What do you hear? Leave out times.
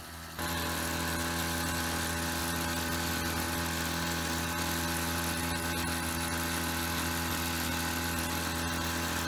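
Small engine of a power sprayer pump running steadily, feeding a spray lance used to drench the soil at the base of a pomegranate plant.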